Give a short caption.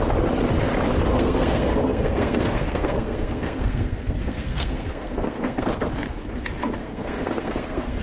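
Steady wind rush on the microphone while a mountain bike rolls fast down a dirt trail, with the tyres rumbling over the dirt.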